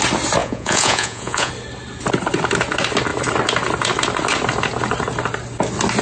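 Paper bag of all-purpose flour crinkling and crackling in the hands, then flour pouring from the bag into a glass baking dish as a soft, steady hiss over the last few seconds.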